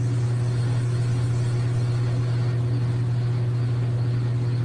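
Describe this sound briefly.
Logan 6560 lathe running at speed, its motor and drive giving a loud, steady low hum with a few fainter steady tones above it, while a cutting tool is hand-fed along a spinning nylon bar.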